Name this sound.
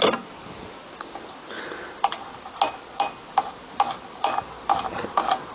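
fuel tap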